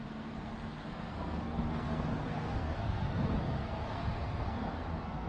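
Strong wind buffeting the camera microphone, a low rumble that swells about one and a half seconds in, mixed with road traffic passing on the street.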